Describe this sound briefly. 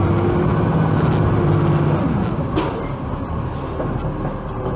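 Side-loading garbage truck's diesel engine running as the truck moves along, its pitch rising and shifting with engine speed.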